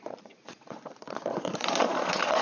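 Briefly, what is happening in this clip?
Cardboard toy box packaging being torn open and handled.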